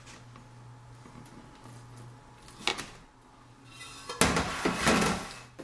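A metal bundt pan handled on a tray: a light tap about three seconds in, then a louder clattering scrape, under a second long, as the pan is worked off the turned-out cake about four and a half seconds in.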